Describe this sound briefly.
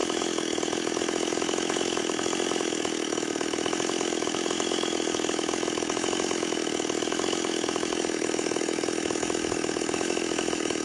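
Stihl 028 AV Super two-stroke chainsaw idling steadily.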